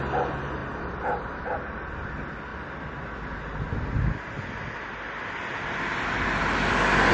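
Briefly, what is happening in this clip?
Cars driving past on a road, tyre and engine noise swelling and fading.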